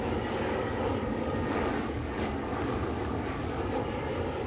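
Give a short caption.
Airbus A320-214 jet airliner on landing approach with gear down, its CFM56 turbofan engines giving a steady rushing jet noise with a faint whine. The noise slowly swells as the plane passes overhead.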